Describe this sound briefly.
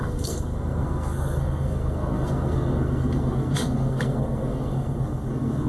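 Scattered sharp clicks and small knocks of acrylic 3D-printer parts, M3 screws and nuts being handled and fitted together by hand, over a steady low hum.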